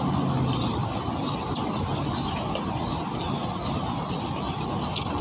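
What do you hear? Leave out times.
Wild songbirds chirping with short, scattered high calls over a steady low outdoor rumble.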